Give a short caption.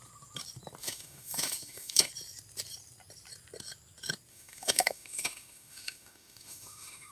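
A metal tool prying and scraping at crumbly dark shale, with irregular sharp clicks and crunches as flakes of rock break off and clink together.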